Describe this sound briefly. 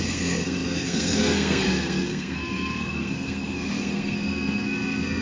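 Cat 299D3 XE compact track loader's diesel engine running hard with its HM418C mulcher head spinning.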